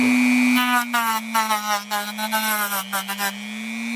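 Handheld rotary tool running, its motor hum dropping in pitch about half a second in as a sanding block is pressed against the spinning styrofoam. Repeated short squeaky, scraping bursts follow as the sandpaper shapes the foam.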